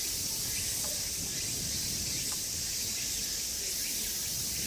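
Cicadas droning steadily in a high, even hiss, over a low background rumble.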